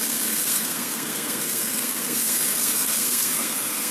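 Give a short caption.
Honey-soy sauce sizzling and bubbling steadily in a granite-coated wok around pieces of deep-fried pork as it boils down to thicken, with a spatula stirring through it.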